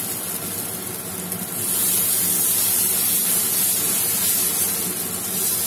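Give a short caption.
Ragi dosa batter sizzling on a hot dosa griddle as it is ladled on and spread in circles.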